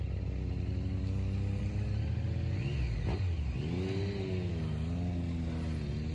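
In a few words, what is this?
motorcycle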